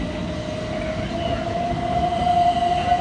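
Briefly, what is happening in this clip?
Thameslink Class 700 electric multiple unit 700149 running through the station, a continuous rumble with steady high-pitched tones.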